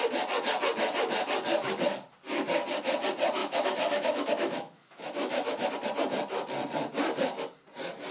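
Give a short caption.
Japanese handsaw cutting across the grain to set the shoulder of a tenon, with quick, even strokes.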